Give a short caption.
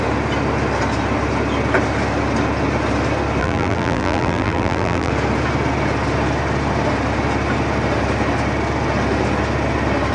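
John Deere 4020 tractor running steadily while pulling a New Holland 315 Hayliner small square baler through a hay windrow, heard from the tractor seat as a loud, continuous mix of engine and baler machinery.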